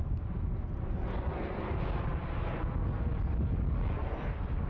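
Jet roar from Canadair CT-114 Tutor aircraft flying in the display: a loud, steady rumble whose hiss swells between about one and three seconds in.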